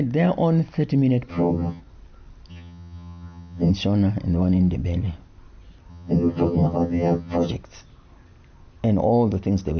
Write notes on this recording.
We are meeting the veteran broadcaster, 85-year-old Mavis Moyo in her home. The windows to the garden are all open. The fresh breeze is playing with the curtains, and the palm-trees outside… somewhere in the kitchen a tap is dripping… Mavis takes us through her story as a rural woman entering broadcasting profession. Her passion for the development of rural women made her the driving force of the Development Through Radio project in the 1980s; and this is what she describes for us here… Mavis Moyo, veteran broadcaster with ZBC Radio 4, founding member of Federation of African Media Women Zimbabwe (FAMWZ).